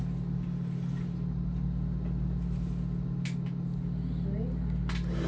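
Steady low electrical hum with a couple of sharp clicks, then, near the end, a handheld hair blower (hot-air brush) switched on and running with a steady rush of air.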